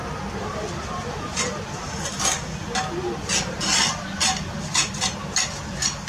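A mason's steel trowel scraping and clinking as mortar is worked, about a dozen short, sharp strokes. They begin after about a second and a half and come faster in the second half.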